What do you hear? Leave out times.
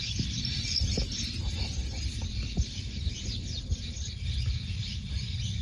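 Outdoor field ambience: insects and birds chirping faintly and steadily, over a low rumble on the microphone, with a few soft clicks.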